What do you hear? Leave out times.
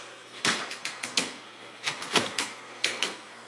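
A dog's claws clicking and scrabbling on a hardwood floor as it darts after a laser dot: irregular sharp taps that come thick and fast.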